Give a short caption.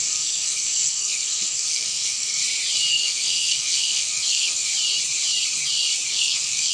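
Steady high-pitched chorus of forest insects.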